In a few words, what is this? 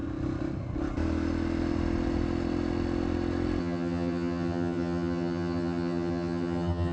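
dirt bike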